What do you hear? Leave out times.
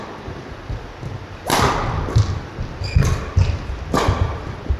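Badminton rally.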